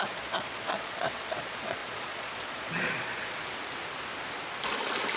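A man's laughter trailing off in a few short, fading bursts over a steady patter of rain. About four and a half seconds in, the rain gives way to the louder, hissing rush of a forest stream.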